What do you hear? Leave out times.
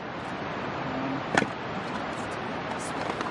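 A 4-pound splitting hatchet striking pine kindling.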